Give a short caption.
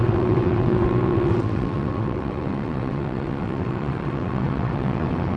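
Downtown street ambience of road traffic, a continuous wash of passing cars, which changes abruptly several times as the shots cut.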